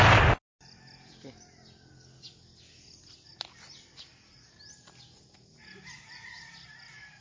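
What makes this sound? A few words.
rooster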